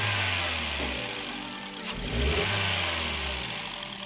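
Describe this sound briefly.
Four-cylinder car petrol engine with an ignition misfire, running rough and revved up and let fall back several times.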